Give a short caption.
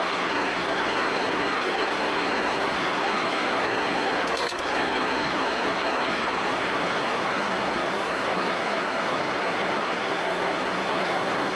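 A hatchet knocking a wooden stake into the ground.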